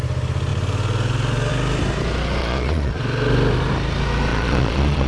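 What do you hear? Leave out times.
Suzuki V-Strom 650's V-twin engine running under way.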